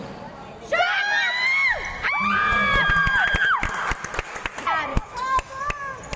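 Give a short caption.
Basketball game play.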